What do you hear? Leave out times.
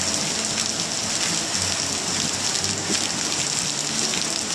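Steady, unbroken hiss of heavy rain falling on wet foliage, blended with the rush of a flooded brook.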